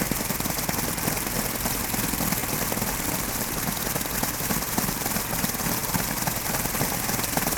Fluttering Fountain, Houston, Texas - Fluttering Fountain @ Houston Museum of Natural Science
Water spilling off of a rounded, grooved edge - influenced by gusts of wind. People talking, airplane, moderate traffic noise.
Tascam DR100 MK2 internal uni mics
Texas, United States of America, 5 March 2013